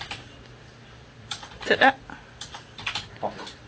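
A few light, irregular clicks and taps in a quiet small room, with a brief spoken phrase about two seconds in.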